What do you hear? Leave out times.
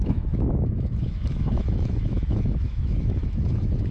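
A cast with a spinning rod.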